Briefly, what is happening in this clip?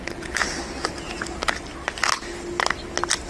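Shiba Inu crunching a chicken carcass left over from making stock.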